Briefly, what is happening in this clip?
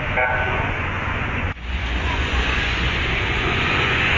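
Busy street ambience: traffic noise and the murmur of a crowd of bystanders.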